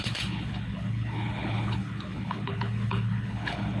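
Yellow snap-off utility knife's slider ratcheting the blade out: a quick run of about half a dozen sharp clicks at the start. A few faint ticks follow later as the blade is set against a plastic bottle neck, over a low steady hum.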